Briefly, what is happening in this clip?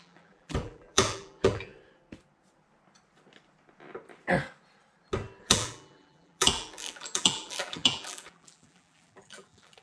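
Ratchet wrench clicking in short runs and metal tools clinking as the cylinder head bolts of a mini bike engine are undone to pull the head.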